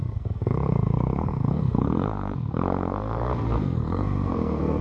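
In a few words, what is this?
dirt bike engine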